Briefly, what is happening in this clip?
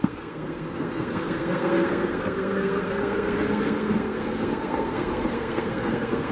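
Vintage R1-9 subway train running along the station platform.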